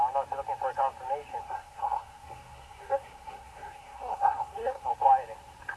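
Another amateur radio operator's voice coming in over the repeater through the Yaesu FTM-400XDR mobile radio's speaker: narrow FM voice audio with the lows and highs cut off.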